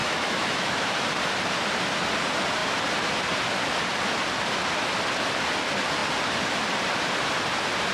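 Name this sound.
creek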